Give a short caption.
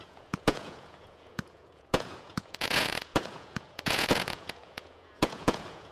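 Rubro 'The Hoax' and 'Insomnia' firework cakes firing.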